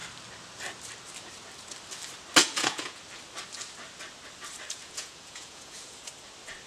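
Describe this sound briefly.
A dog panting, broken by short, sharp noises.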